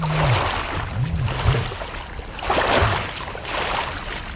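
Person in waders wading through shallow floodwater, the water swishing in swells about a second apart with each step.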